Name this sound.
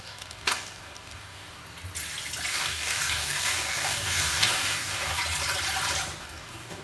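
running water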